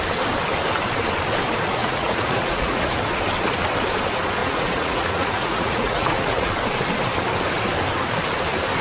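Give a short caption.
Shallow river water running over a stony bed in a steady, even rush.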